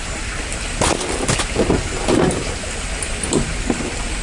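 Several irregular sharp knocks and thumps of a landing net and a netted fish being hauled into a wooden boat, the loudest about two and a half seconds in.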